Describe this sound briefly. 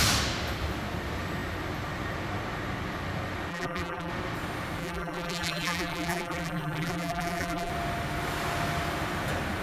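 Pallet changer of a Bystronic BySpeed Pro 3015 CNC laser cutter shuttling its steel-sheet tables, a continuous mechanical running noise.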